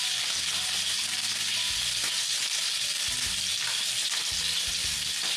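Steady sizzle of fish frying in oil in a pan, with a few faint taps of a spice packet being emptied into a bowl.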